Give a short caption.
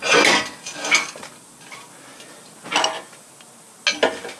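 Steel clanking and rattling as a square-tube steel hoist leg with C-clamped steel brackets is flipped over and handled on a workbench.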